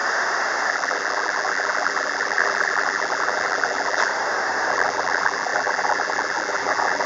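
Steady rush of exhaust from the tailpipe of a running Toyota 1HZ 4.2-litre inline-six diesel, close to the pipe, blowing against a sheet of white paper held behind it to check the exhaust for smoke and soot.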